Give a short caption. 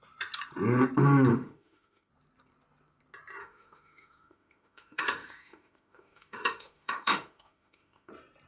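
A metal spoon clinking and scraping on a plate in a few short bursts, with chewing between.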